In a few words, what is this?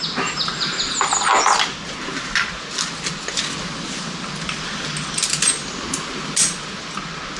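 bolts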